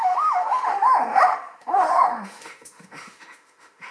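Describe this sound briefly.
Dogs play-wrestling.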